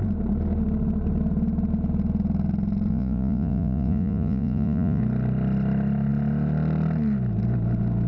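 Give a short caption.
Yamaha XT 600 air-cooled single-cylinder four-stroke engine running under way, its note falling and rising with throttle and gear changes, with sharp drops in revs several times. Wind and road noise lie under it.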